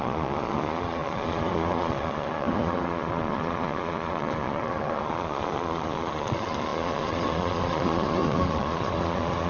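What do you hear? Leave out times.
Electric bike motor whining while riding.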